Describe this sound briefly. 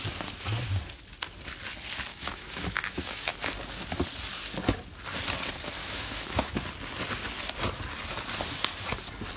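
Plastic bubble wrap crinkling and rustling as a wrapped package is handled and pulled out of a cardboard box.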